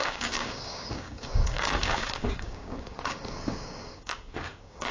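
Rustling and handling noises from a diamond painting canvas and its packaging being moved about: two rustling swishes about one and a half and two and a half seconds in, with a few light taps, then quieter.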